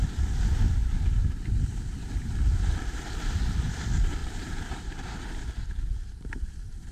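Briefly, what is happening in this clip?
Wind rushing over a skier's action-camera microphone during a fast downhill run, a heavy low buffeting, with a steady hiss of skis sliding on groomed snow.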